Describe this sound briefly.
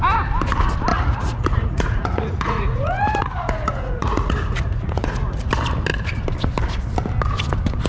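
Pickleball rally: sharp pops of paddles striking a hollow plastic ball, ball bounces on the hard court and shoes scuffing, in an irregular series of single clicks.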